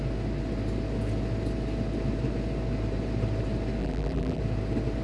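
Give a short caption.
Steady drone of running shipboard machinery: a constant low rumble with a single steady hum above it, unchanging throughout.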